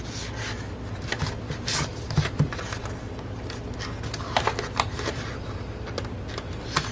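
Album photobooks and cards being packed back into a cardboard box: soft rubbing and sliding of paper and board against each other, with scattered light taps and knocks.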